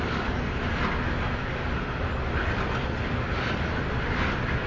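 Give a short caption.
Loaded coal hopper wagons of a long freight train rolling steadily past, with a steady rumble of wheels on rail.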